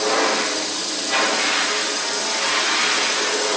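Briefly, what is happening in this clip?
Water running from a kitchen tap, a steady rushing hiss that starts suddenly.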